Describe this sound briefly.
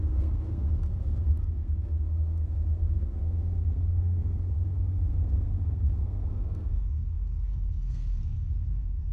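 The 1965 Alfa Romeo Giulia Spider Veloce's 1600 twin-cam four-cylinder engine is driving on the road, with the open car's heavy low rumble underneath.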